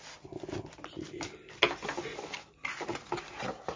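Cardboard box and packaging handled by hand: scattered rustling, scraping and light knocks as the scale is lifted and tilted in its box, with one sharper knock just before the middle.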